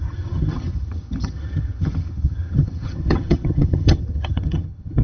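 Footsteps on wooden decking with knocks and rubbing from a handheld camera, irregular, the loudest knocks about three to four seconds in, over a low rumble of handling noise.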